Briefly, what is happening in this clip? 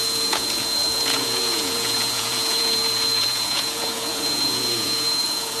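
Bagless upright vacuum cleaner running steadily as it is pushed back and forth over carpet, with a thin, steady high whine above the motor's drone.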